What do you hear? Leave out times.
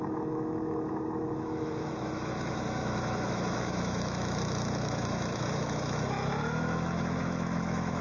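Engine of a ride-on weed-control machine running.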